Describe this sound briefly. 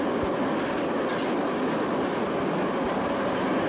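An Ezh3 metro car running along the line, heard from inside the car: a steady rumble of wheels on rail with a faint steady hum.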